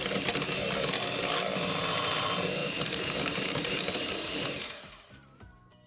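Corded electric hand mixer running steadily, its beaters whirring through cream cheese, sugar and lemon in a glass bowl; it cuts off about four and a half seconds in.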